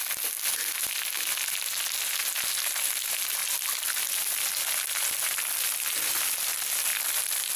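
Eggs frying in hot oil in a wok beside char kway teow noodles: a steady sizzle full of fine crackles. The sound cuts out completely for an instant near the end.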